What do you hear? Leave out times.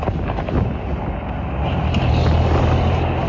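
Road traffic at a city intersection: engines and tyres of passing vans, trucks and cars, with wind buffeting the microphone.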